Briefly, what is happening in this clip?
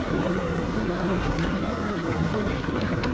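Yamaha R15 V3's single-cylinder engine held at high revs near top speed, heavily overlaid by wind buffeting the onboard microphone.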